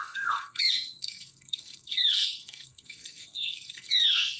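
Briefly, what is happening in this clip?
Indian ringneck parakeets squawking: a string of harsh, shrill screeches, each sweeping sharply down in pitch, coming in quick clusters with short gaps between.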